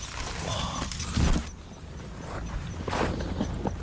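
Brush, leaves and grass rustling and scraping against a body-worn camera and backpack as a person crawls low under a fallen tree, with one loud thump about one and a half seconds in.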